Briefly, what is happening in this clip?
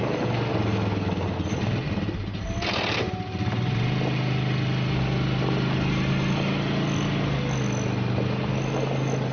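A vehicle engine running while driving.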